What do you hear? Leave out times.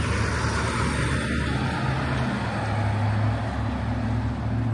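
Street traffic: motor vehicles passing on a city street.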